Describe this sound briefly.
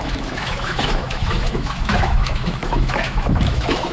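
Small waves lapping against a kayak hull and a wooden dock, making irregular little splashes and light knocks.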